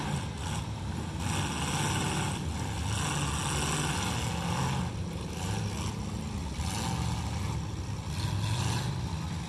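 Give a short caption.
Several demolition derby cars' engines revving hard, pitch rising and falling again and again as they push and ram each other, with a few sharp bangs of metal hitting metal.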